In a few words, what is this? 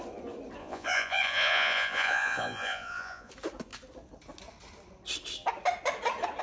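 rooster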